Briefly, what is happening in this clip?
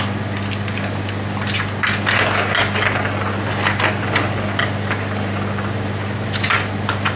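Plastic ball-track cat toy (Catit Senses play circuit) clicking and clattering as a cat paws the ball around the track.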